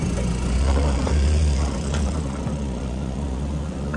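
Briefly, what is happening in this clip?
JCB backhoe loader's diesel engine running steadily as it works.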